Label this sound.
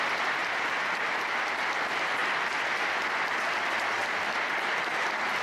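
applause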